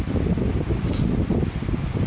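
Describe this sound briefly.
Air blowing across the phone's microphone: a continuous low, fluttering rumble of wind noise.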